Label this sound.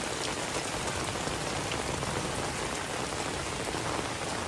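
rain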